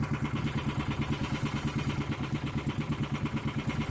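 Outrigger boat's engine running steadily under way, a low hum with a fast, even beat of about ten pulses a second.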